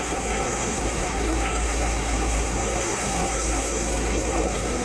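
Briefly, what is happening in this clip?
Steady ride noise of a moving vehicle: a continuous low rumble with hiss above it.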